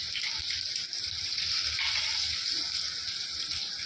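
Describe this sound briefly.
A steady hiss of running noise, like water from a tap or a kitchen fan.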